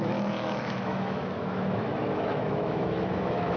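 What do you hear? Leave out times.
Race car engines at high revs passing on the circuit, one car after another, their notes sliding up and down in pitch through gear changes as they go by. The sound is loud throughout.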